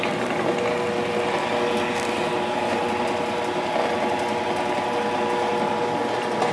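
Electric dough sheeter running with a steady motor hum as a sheet of dough feeds through its rollers.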